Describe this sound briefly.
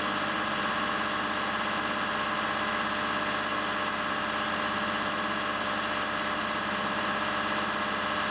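Yamaha FC27's inboard engine running steadily, the tachometer near 2,000 rpm.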